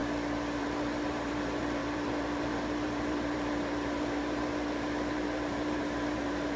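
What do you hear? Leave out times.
Yellow Jacket R70a oil-less refrigerant recovery machine running steadily in purge mode, its compressor and condenser fan giving a steady hum. It is pumping the remaining refrigerant out of its hoses down to zero.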